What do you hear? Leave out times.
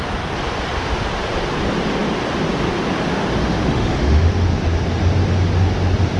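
Steady rushing water from a dam spillway.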